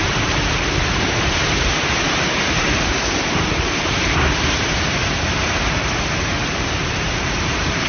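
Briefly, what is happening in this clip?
Heavy typhoon rain pouring steadily, an even dense hiss.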